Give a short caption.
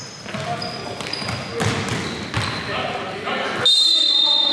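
A basketball game in a gym: the ball bouncing on the floor, short high sneaker squeaks and players calling out.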